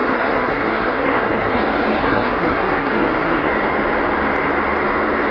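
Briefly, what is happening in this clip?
Lockheed C-130 Hercules's four turboprop engines running as it taxis.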